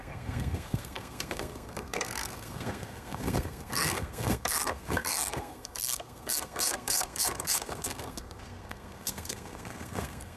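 Ratchet wrench clicking in short strokes as a bolt on a motocross bike's rear suspension linkage is loosened. The strokes come about three a second through the middle and stop a couple of seconds before the end.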